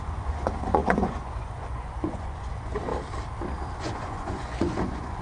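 Light knocks and scrapes on a wooden deck as an expandable pocket hose is handled and dragged about, the loudest cluster about a second in, over a steady low hum.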